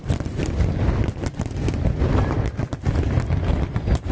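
Fireworks display: rapid, overlapping bangs and crackles over a continuous low rumble.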